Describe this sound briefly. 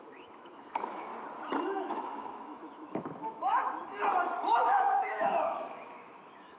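A long baseline tennis rally on clay.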